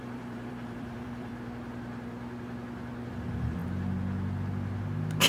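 A steady mechanical hum. About three and a half seconds in, a second, deeper hum starts up and the sound gets louder; a brief sharp sound comes near the end.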